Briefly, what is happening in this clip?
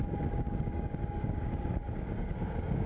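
Motorcycle cruising at steady speed: a constant rush of wind and road noise on the microphone, with the engine's faint steady tone drifting slowly up and down in pitch.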